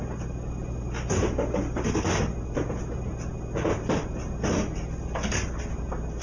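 Plastic flap of a pet door knocking against its frame as a kitten paws and pushes at it: a string of irregular clacks, the loudest a little over two seconds in.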